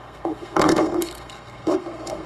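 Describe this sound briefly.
Plastic Lego bricks and a part-built Lego model knocking and rattling against a wooden tabletop.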